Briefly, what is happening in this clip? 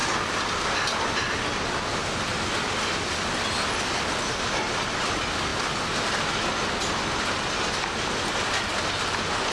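Industrial scrap-metal shredder running: a steady, loud, dense clatter and grinding of metal as scrap goes through the machine.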